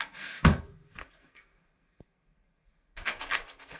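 A single heavy thump about half a second in, then after a short quiet a stretch of irregular clattering and rustling handling noise.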